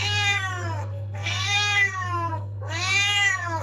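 A calico cat meowing three times in long, drawn-out meows of about a second each that rise and then fall in pitch. The cat is protesting at being held up for a bath. A steady low hum runs underneath.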